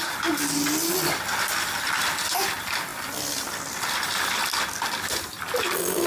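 Plastic baby walker rattling and clicking as its small castor wheels roll across a hard tiled floor under a baby's push. Short cooing sounds from the baby come about half a second in and again near the end.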